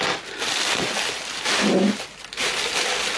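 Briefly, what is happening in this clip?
Plastic bubble wrap crinkling and rustling as it is handled and pulled open, in irregular swells with crackly peaks.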